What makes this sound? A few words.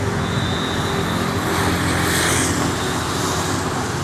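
traffic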